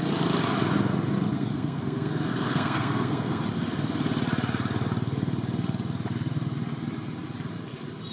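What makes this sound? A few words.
engine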